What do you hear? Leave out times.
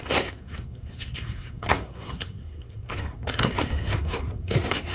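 Paper banknotes being handled and tucked into a cash budget envelope.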